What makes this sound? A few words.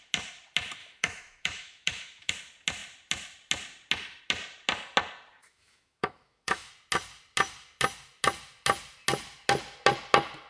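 blade chopping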